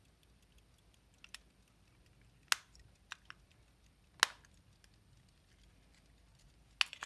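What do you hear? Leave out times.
Handling of antique pocket watches.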